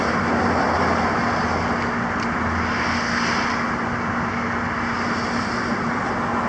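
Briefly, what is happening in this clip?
Steady outdoor vehicle noise: a constant low hum under a broad hiss.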